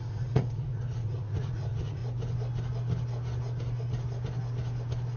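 Large kitchen knife chopping rolled fresh sage leaves on a bamboo cutting board: rapid taps of the blade on the wood, after a single sharp knock about half a second in. A steady low hum runs underneath.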